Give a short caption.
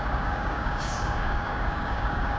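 Freightliner semi-truck's diesel engine running.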